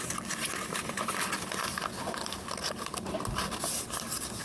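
Folded origami paper crinkling and rustling as hands press two paper masu boxes together, fitting one into the other: a string of small, irregular crackles and scrapes.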